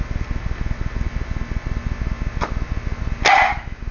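Wind rumbling on the microphone, with one short, loud, sharp sound about three and a half seconds in.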